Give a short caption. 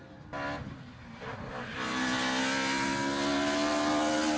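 BMW Compact F2/14 rally car's engine, heard as it approaches under hard acceleration and grows louder, with revs climbing and falling through gear changes. It is loudest as the car passes close by.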